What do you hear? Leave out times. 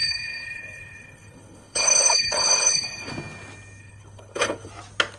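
Telephone bell ringing in two double rings, each a pair of short bursts whose tone rings on and fades after.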